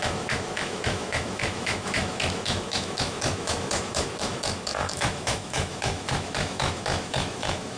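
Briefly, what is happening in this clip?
Chef's knife finely chopping red chillies on a white chopping board.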